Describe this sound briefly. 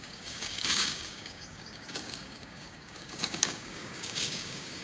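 Dry branches and dead leaves rustling and snapping as brushwood is gathered by hand.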